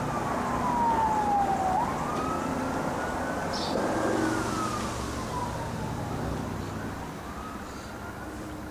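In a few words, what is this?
siren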